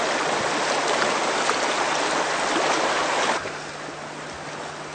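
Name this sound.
stream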